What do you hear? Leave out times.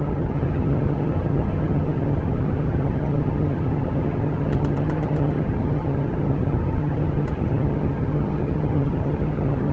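Steady running noise of an H5 series Shinkansen heard from inside the passenger cabin: a loud, even rumble with no change in pitch.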